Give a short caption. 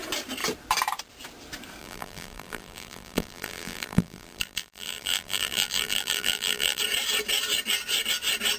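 Hand file rasping on the crankshaft of a 1937 Maytag twin-cylinder two-stroke engine, taking down the high spots that the brass bushing has marked so the shaft will fit. A few light handling clicks come first.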